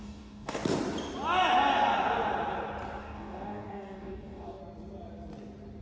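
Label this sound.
badminton shot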